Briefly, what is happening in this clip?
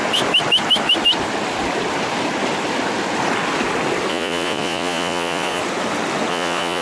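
Shallow, rocky river rushing steadily over stones.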